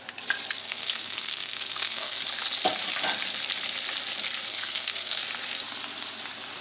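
Shrimp going into hot fat and diced pork belly in a non-stick frying pan: a loud sizzle surges up about half a second in, with a plastic spatula stirring and scraping the pan, and eases somewhat near the end.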